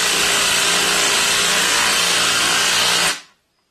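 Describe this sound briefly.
Ryobi half-inch impact wrench hammering continuously at a steady rate as it drives a long lag screw down into a wooden log.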